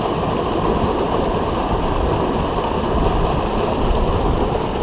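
Steady rush of a river's flowing current.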